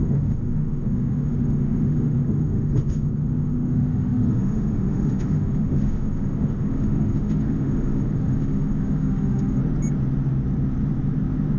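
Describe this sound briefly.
Car driving, heard from inside the cabin: steady engine and road noise.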